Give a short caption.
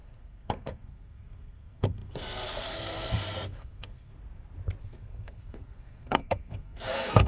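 Cordless drill driving big wood screws through a metal post retainer into a wooden fence rail.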